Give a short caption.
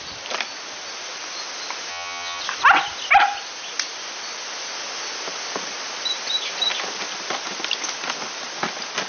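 Outdoor ambience with a steady hiss and scattered clicks and knocks.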